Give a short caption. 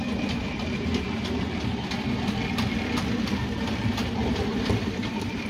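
OO gauge model pannier tank locomotive running with a steady motor hum, its train of goods wagons clicking over the rail joints.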